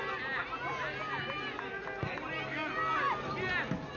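Many high children's voices shouting and calling across a football pitch during a youth match, overlapping one another. Two short knocks cut through, one about halfway and one near the end.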